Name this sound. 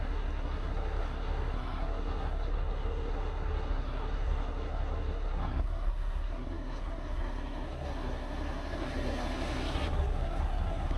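truck engine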